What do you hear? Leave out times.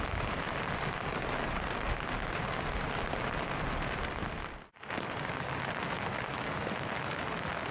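Steady hiss of water with dense, fine pattering ticks throughout.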